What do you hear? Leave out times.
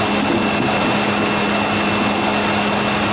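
Heat gun blowing steadily, a fan hum with a faint high whine, shrinking heat-shrink tubing over soldered battery leads.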